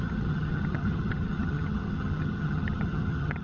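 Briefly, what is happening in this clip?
Single piston engine and propeller of a light aircraft running steadily in cruise, a loud constant drone heard from inside the cockpit.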